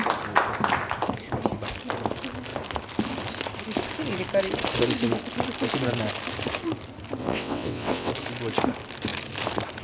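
Indistinct voices close by, with the crinkling and rustling of bouquet wrapping as flowers are handed over.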